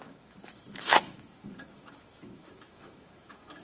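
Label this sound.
cart wheel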